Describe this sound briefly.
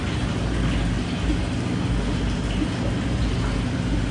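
Steady low hum with an even hiss underneath, the running background of brewery equipment.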